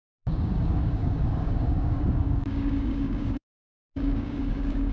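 Road and traffic noise picked up by a bicycle-mounted camera while riding: a steady rush with low wind rumble and a steady low hum. It starts about half a second in, cuts out for about half a second in the middle, and resumes.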